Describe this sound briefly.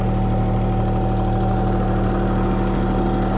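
Diesel engine of compact earthmoving equipment idling steadily.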